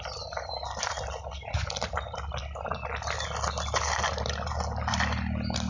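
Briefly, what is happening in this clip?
Curry bubbling and sizzling in a metal karahi, a steady crackling hiss, with a few sharp clinks of a metal lid and spatula against the pan.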